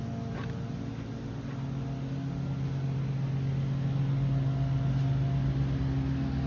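A steady low machine hum that grows a little louder about halfway through.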